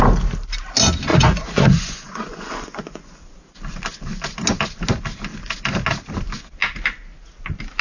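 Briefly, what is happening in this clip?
Sharp wooden knocks as the joints of a wooden window frame are struck into place on a plank deck.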